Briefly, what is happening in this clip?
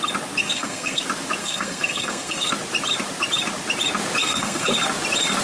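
ThinkGeek Inpro Solar low-temperature-differential Stirling engine running.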